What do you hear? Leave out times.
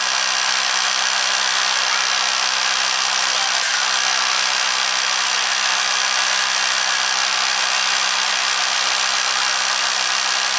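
Wood lathe running while a skew chisel planes a pine spindle into a cylinder: a steady loud hiss of cutting over a constant motor hum.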